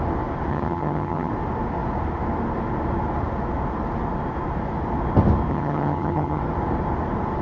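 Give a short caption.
A car driving on the highway: steady road and tyre noise, with a few short thumps.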